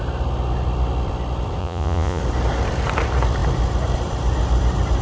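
Steady low rumble, with a sharp click and one short high beep at the start, the last of a run of evenly spaced beeps.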